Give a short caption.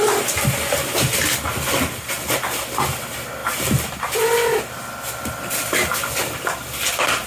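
Kittens scrabbling and pouncing on a rustling fabric cat toy, giving scattered taps and scratches, with a few short, low kitten calls.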